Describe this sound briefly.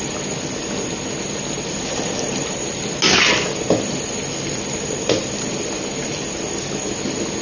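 A steady high-pitched insect trill, as of a cricket, with a few sharp clicks.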